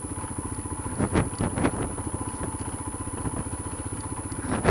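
Royal Enfield Himalayan's 411 cc single-cylinder engine running at low revs as the motorcycle rolls slowly over a rocky dirt road, its firing pulses steady. A few short knocks, about one and a half seconds in and again near the end, as the bike jolts over stones.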